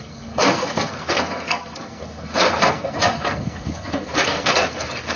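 Excavator-mounted hydraulic rock breaker hammering on rock in several short bursts of rapid, sharp blows, over the excavator engine's steady low running.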